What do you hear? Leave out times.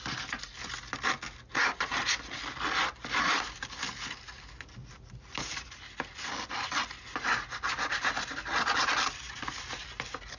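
Steel scissor blade scraped along the edge of ivory copy paper in short, irregular strokes, a dry rasping rub that roughens and distresses the paper edge to age it.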